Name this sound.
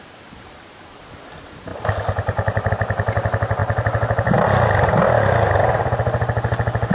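motorcycle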